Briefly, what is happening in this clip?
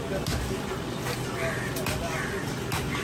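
Butcher's cleaver chopping beef on a wooden stump block: three sharp, unevenly spaced chops, with a few lighter knocks between them.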